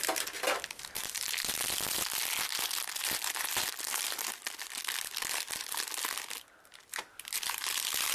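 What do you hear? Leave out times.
Plastic wrapping of Yu-Gi-Oh! trading-card packs crinkling as it is handled and pulled open.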